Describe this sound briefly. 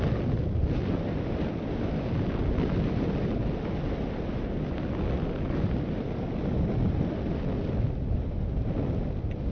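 Wind buffeting an action camera's microphone as a skier runs downhill, a steady rumble.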